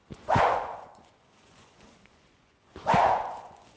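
Two swings of a rubber stretch-band 'rope' on a golf grip (Power Impact Pro 2.0) whooshing through the air, about two and a half seconds apart. Each whoosh starts with a short low thud.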